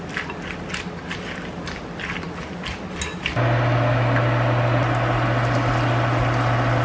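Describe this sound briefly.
Okonomiyaki batter with shredded cabbage stirred in a glass mixing bowl with a wooden spoon: scattered clinks and taps against the glass.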